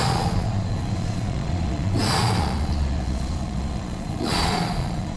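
A man's sharp, forceful exhales, three of them a little over two seconds apart, one with each kettlebell swing. Under them runs the steady low hum of the vibration training platform he stands on.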